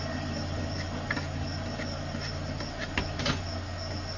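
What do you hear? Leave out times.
Insects chirring steadily at a high pitch, with scattered knocks and taps.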